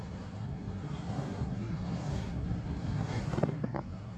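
Wind blowing across the microphone over the steady low hum of a small motorboat's engine and water rushing along the hull while the boat is under way. A few short knocks come near the end.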